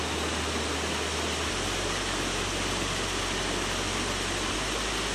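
Waterfall pouring into a rocky plunge pool, with water running over rocks below it: a steady rushing of water.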